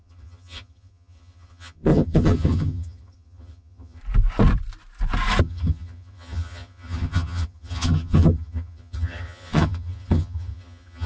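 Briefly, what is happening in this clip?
Irregular wooden knocks, thuds and scraping, a dozen or so separate noises with short pauses between them.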